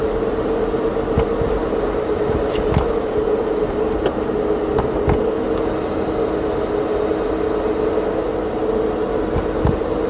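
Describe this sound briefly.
Steady drone of a car driving, heard inside the cabin, with a constant low hum. Short sharp clicks and knocks come now and then.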